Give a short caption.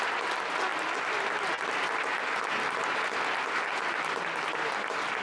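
Audience applauding: dense, steady clapping that neither builds nor fades.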